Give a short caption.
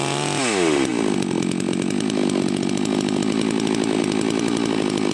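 Holzfforma G660, a 93 cc two-stroke clone of the Stihl MS660 chainsaw, running.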